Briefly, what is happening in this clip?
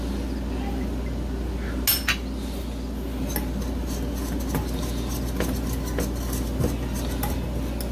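Wire whisk beating milk into powdered cheese in a bowl.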